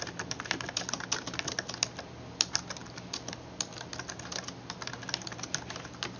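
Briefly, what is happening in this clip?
Fast typing on a computer keyboard: a rapid, irregular run of soft key clicks.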